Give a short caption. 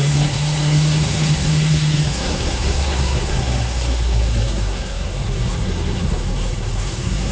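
Triumph TR3's four-cylinder engine running as the car is driven, its note climbing in pitch as it accelerates and dropping back between climbs, several times over.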